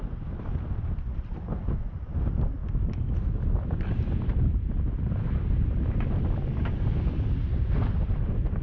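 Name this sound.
wind noise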